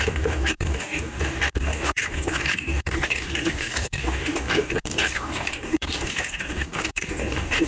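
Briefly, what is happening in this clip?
Wet chewing and lip-smacking of a person eating rice and curry by hand, many small clicks close together, with soft squelching as fingers mix the rice on the plate.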